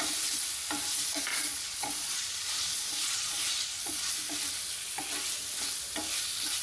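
Chopped onions sizzling in hot oil in a non-stick kadai, with a wooden spatula stirring and scraping them around the pan in short repeated strokes over a steady hiss.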